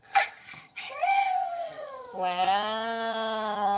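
A baby's long drawn-out vocal sound, starting about a second in: a high squealing 'ahh' that rises and then falls, breaking into a lower, steady held note for about two seconds.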